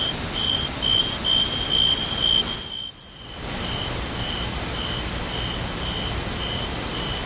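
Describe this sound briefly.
Insects chirping in the summer field.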